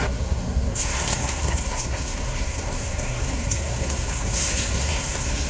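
Hot oil sizzling and bubbling around bonda batter deep-frying in a kadai, a steady hiss that grows much louder about half a second in. A short knock sounds just after the start.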